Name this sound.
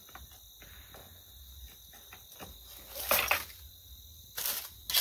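tree branches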